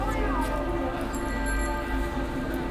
cologne, am hof, domglocken
domglocken abends reflektiert vom carlton haus inmitten des regen altstadtpublikum verkehrs
soundmap nrw - weihnachts special - der ganz normale wahnsinn
social ambiences/ listen to the people - in & outdoor nearfield recordings
am hof, vor carlton haus